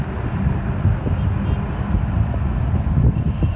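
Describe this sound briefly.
Busy street traffic heard from a moving vehicle in its midst: a mix of motorcycle, minibus and truck engines with a heavy low rumble throughout.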